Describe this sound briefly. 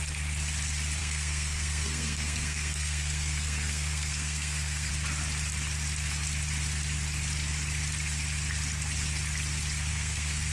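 Steady rain falling on wet ground, with a constant low hum underneath.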